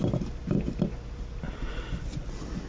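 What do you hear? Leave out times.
Snap ring pliers clicking and scraping against a steel snap ring on an aluminum brake housing: scattered, irregular small metal clicks as the pliers work the ring out of its groove against spring pressure.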